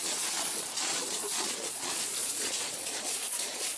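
Several people's boots crunching on a gravel path as they walk, in irregular overlapping steps.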